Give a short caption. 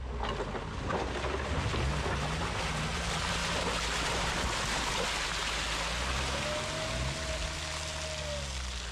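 Land Rover Freelander's engine revving up and down again and again as it works through deep muddy ruts.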